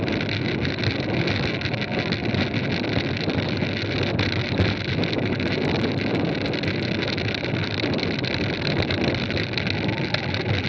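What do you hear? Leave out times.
Mountain bike rolling fast on a gravel road: steady tyre noise over the gravel, with a few small clicks and wind on the microphone.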